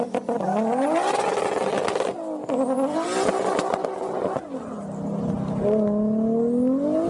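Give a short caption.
Toyota Supra (fourth generation) engine.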